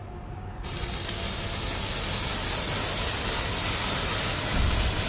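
Small 'electric stone' ground firework catching about half a second in and burning with a steady, sizzling hiss.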